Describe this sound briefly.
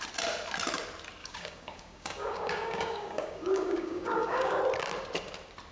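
Doberman chewing and tearing at a whole raw turkey, with many sharp clicks and cracks of teeth on meat and bone.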